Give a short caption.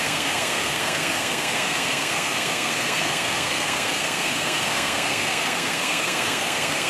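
Waterfall running in a steady, unbroken rush of falling water.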